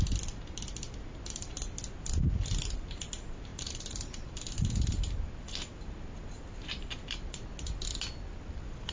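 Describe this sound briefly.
Front drag knob of an Iroly Exceed 800 spinning reel clicking in quick, irregular runs as it is unscrewed to free the spool. A few dull handling knocks come in between.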